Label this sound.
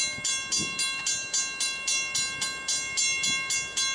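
crossing bell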